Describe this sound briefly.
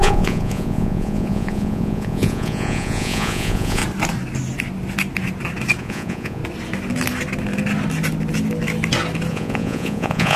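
Handling noise of 3D foam-board puzzle pieces: scattered clicks, taps and light scrapes as pieces are pushed out of their sheets and fitted together.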